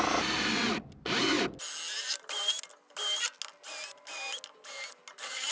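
Cordless drill driving screws through a galvanized steel bracket into a wooden post. It runs steadily at first, then in several short trigger pulls with a whine that rises each time, then in one longer run near the end.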